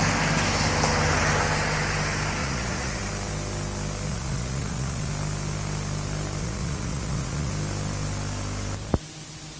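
A steady low hum with hiss slowly fading down. About nine seconds in, a sharp click cuts it off, leaving only faint tape hiss as the film ends and the tape runs on.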